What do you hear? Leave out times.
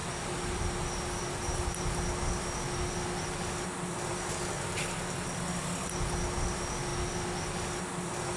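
Steady night-time outdoor ambience: a constant high, thin trill over a low, even hum, with a few faint clicks.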